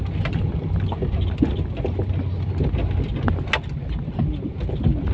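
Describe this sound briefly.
Cabin noise of a lowered Toyota Kijang driving slowly over a rough dirt track: a steady low engine and road rumble with frequent short knocks and rattles as the car rides over the bumps.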